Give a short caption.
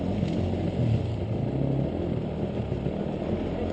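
Enduro dirt bike engines running at low, uneven revs as one bike climbs a rocky slope and pulls up.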